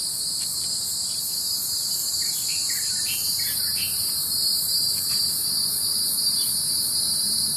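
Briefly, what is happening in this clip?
A dense chorus of insects: a steady, very high shrill over a pulsing buzz a little lower.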